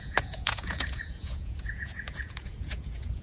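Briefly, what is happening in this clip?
A bird calling in short repeated notes, in several small groups, over scattered clicks and rustles.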